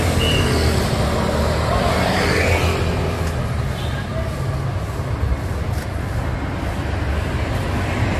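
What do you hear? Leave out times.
Street traffic: a steady rumble of passing car and motorbike engines and tyres.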